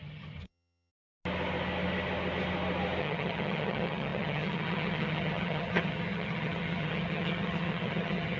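A steady mechanical hum with a low drone, like a motor or engine running, starting abruptly after a brief drop to silence about a second in.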